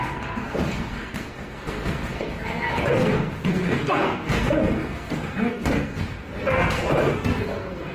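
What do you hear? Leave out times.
Boxing gloves landing punches in sparring: repeated dull thuds of gloved blows, with voices talking and calling out throughout.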